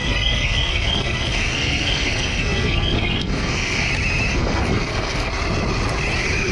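Arrma Mojave RC truck driving fast over rough grass, heard from a GoPro mounted on its side: wind rushing on the microphone and the rumble of the ride. A high chirp repeats about four times a second, and about halfway through it gives way to a steadier high whine.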